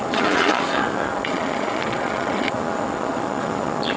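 A dog boot's strap pulled open on a hind paw: one short rasp about half a second in.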